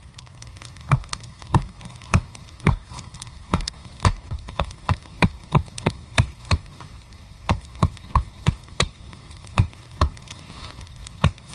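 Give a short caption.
Carving axe chopping into a green sugar maple spoon blank held on a stump.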